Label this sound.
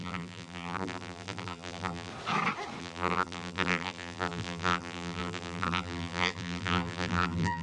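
dog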